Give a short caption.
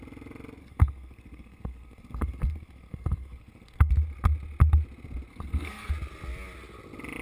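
Dirt bike engine running along a trail.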